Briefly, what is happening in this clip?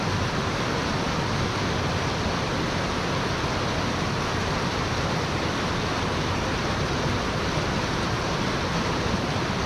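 Fast, shallow stream rushing over rocks and small cascades: a loud, steady rush of water.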